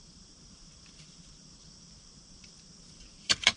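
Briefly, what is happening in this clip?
Loose slate slabs and shards clinking and clattering against each other as they are shifted by hand, in three spells of quick, sharp clinks.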